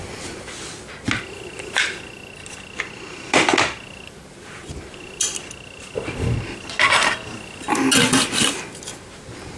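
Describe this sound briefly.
Small hard objects, such as nail polish bottles and nail-art tools, handled on a tabletop: irregular clinks, taps and knocks, some sharp and loud, with short pauses between them.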